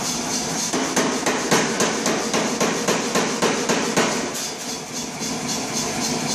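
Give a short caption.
A 100 lb Reiter air hammer striking a red-hot 1045 steel bar held in tongs.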